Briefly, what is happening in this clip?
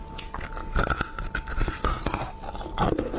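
Hard clear ice being bitten and chewed, close to a clip-on microphone.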